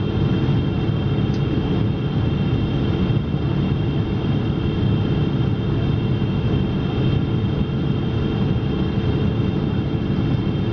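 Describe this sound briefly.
Boeing 777 cabin noise beside the wing.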